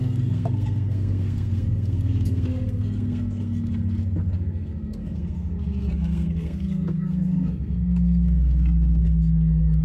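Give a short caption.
Airbus A320-200 jet engines heard from inside the cabin during taxi, a steady droning hum.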